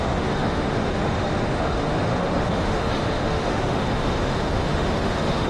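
Outdoor ambience: a steady hiss with a low rumble underneath and a thin, steady high tone, with a few faint short high chirps, one near the start, one about the middle and one near the end.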